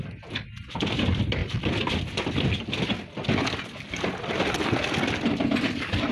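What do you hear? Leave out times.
Tarkwa flat stone slabs clattering and scraping against each other as they are lifted off a pile in a truck bed and set down on a stack.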